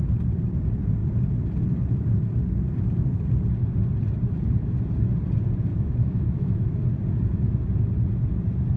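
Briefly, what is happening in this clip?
Steady low rumble of an Airbus A330-300's engines and rushing air, heard inside the passenger cabin over the wing while the airliner climbs after takeoff.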